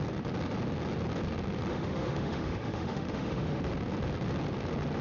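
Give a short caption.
Dense barrage of daytime fireworks, with crackling stars and coloured smoke shells going off so rapidly that the reports merge into one continuous rumbling crackle.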